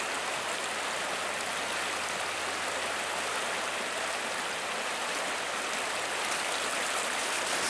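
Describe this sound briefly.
Shallow river current rushing steadily around a wading angler's legs.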